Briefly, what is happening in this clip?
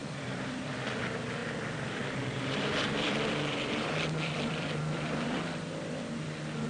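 Racing motorboat engines running at speed: a steady, many-toned drone with a rush of noise over it, its pitch shifting a few times as the boats pass.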